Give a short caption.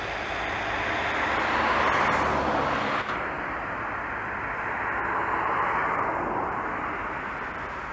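Single-engine propeller light aircraft on approach to land, its engine drone swelling and fading several times.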